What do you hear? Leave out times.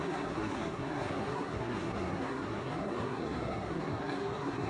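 The Postojna Cave tourist train running on its narrow-gauge rails: a steady clatter of wheels and carriages that carries on without a break.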